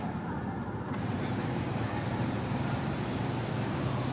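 Steady outdoor background noise, a distant traffic hum with no distinct calls or knocks.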